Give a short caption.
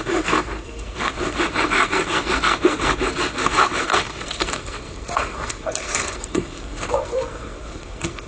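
A hand saw cutting green wood in bouts of steady back-and-forth strokes.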